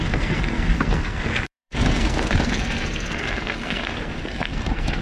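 Riding an e-bike over a gravel dirt track: a steady rumble of wind on the microphone and tyre noise, with scattered small clicks and rattles as the bike rolls over stones. The sound cuts out completely for a moment a little under two seconds in.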